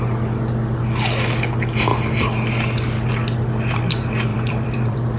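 A person chewing a mouthful of watermelon, with soft crunches and small scattered clicks over a steady low hum.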